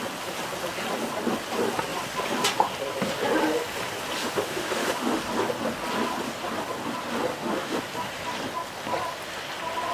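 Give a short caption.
Chopped tomato and onion frying gently in an earthenware clay cazuela, a soft crackling sizzle, with a wooden spoon stirring and scraping against the clay. A few sharp clicks stand out, one of them near the three-quarter mark.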